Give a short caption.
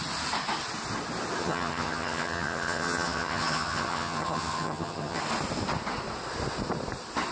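An R68A New York City subway train running slowly into a station, its wheels clicking over rail joints.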